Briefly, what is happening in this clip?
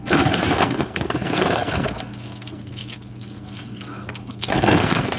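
Jolly Rancher hard candies being unwrapped: plastic wrappers crinkling, with the hard candies clicking as they drop together, in irregular spells with short pauses between.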